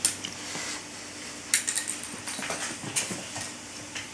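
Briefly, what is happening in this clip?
A cat batting a small toy across a hardwood floor.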